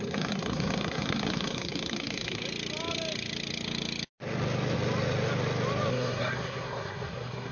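Small engine on a homemade paddle-wheel boat running steadily at a constant speed, with a brief cut-out just after four seconds in.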